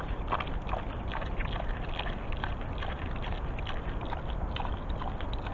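Wild boar rooting and feeding with its snout in the soil: faint, irregular crunching and chewing clicks over a steady low rumble.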